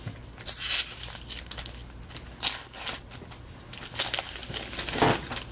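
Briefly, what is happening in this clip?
Pokémon trading cards being slid one behind another in the hand: a string of short, irregular papery swishes and rustles.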